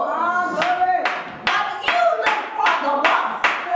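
Hand clapping in a steady rhythm, a little over two claps a second, under a voice in long held notes.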